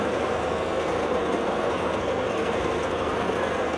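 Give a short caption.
Inside an articulated city diesel bus: the Detroit Diesel Series 50 four-cylinder engine and Allison B-500R automatic transmission running with a steady drone heard through the cabin.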